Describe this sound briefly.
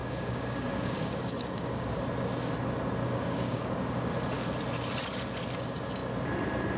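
Diesel engines of fire apparatus idling steadily, with push brooms scraping crash debris across asphalt in short, scratchy strokes.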